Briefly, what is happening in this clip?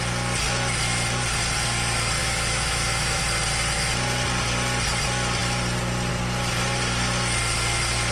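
Small engine powering a log trailer's hydraulic crane.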